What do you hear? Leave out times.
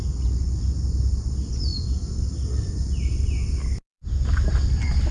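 Outdoor ambience under a low steady rumble.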